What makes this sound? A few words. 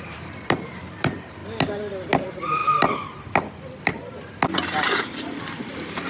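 wooden mallet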